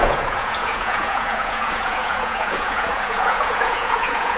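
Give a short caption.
Water trickling and splashing through a limestone cave passage, a steady watery hiss: rainwater seeping in through cracks in the limestone.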